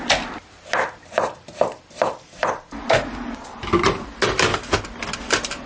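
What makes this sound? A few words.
knife chopping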